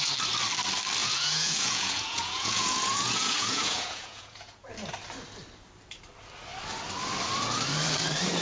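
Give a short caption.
String trimmer cutting grass, its motor pitch rising and falling again and again.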